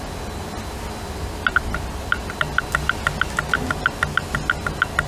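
Sewing machine stitching at a slow, even speed: a regular clicking of about six stitches a second, starting a little before two seconds in.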